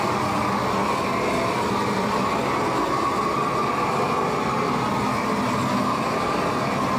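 Propane torch on a long wand burning steadily, a continuous loud rush of flame as it chars the wooden beams.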